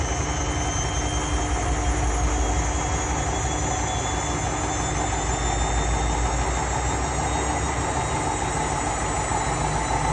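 Slim Indesit front-loading washing machine on its spin cycle: the drum spinning fast, giving a steady low rumble with a hum over it.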